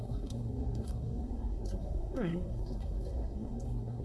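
Close-up chewing of macaroni and cheese: soft wet squishes and small mouth clicks. About halfway through comes a short falling "mm".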